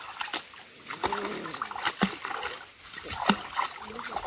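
Scattered small splashes of people and Fila Brasileiro puppies wading in shallow muddy creek water, with a few brief faint whines.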